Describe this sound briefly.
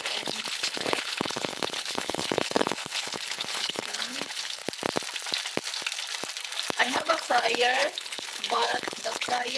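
Spring rolls frying in oil over low heat: a steady sizzle with many sharp crackles.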